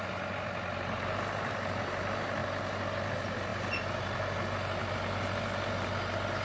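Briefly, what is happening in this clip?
Bobcat compact excavator's diesel engine running steadily under load, carrying a planter slung from its bucket.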